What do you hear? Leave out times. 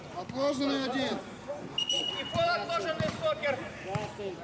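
Men's voices calling out across a football pitch.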